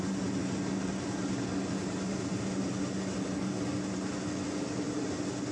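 Steady machinery din of a continuous belt fryer line running: an even rushing noise with a low hum underneath, part of the hum dropping away about a second in.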